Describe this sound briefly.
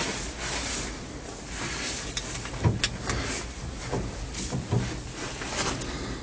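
Scattered knocks, clicks and rustling inside a tractor cab.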